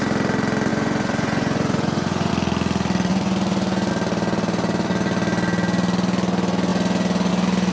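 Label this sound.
lawnmower engine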